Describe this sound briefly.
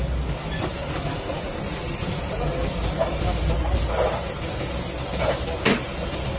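Gravity-feed spray gun hissing steadily as compressed air atomises paint onto a truck's bodywork, with a faint steady tone underneath.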